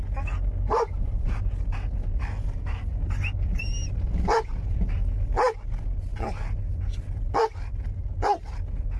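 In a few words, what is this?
dog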